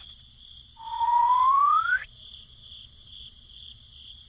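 Steady, evenly pulsing cricket chirping. About a second in, a loud whistle rises smoothly in pitch for just over a second and then cuts off suddenly.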